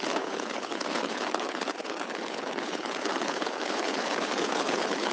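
Steady, loud wind rushing over the microphone on a moving motorcycle, mixed with the bike's road noise.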